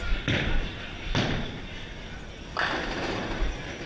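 Bowling-alley clatter: three sharp knocks about a second apart, each with a short ringing tail, from balls and pins striking on the lanes.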